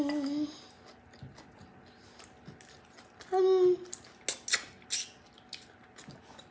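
A child's long thinking hum, "hmmm", followed about three and a half seconds in by a short "mm" and a few light clicks and smacks of eating noodles.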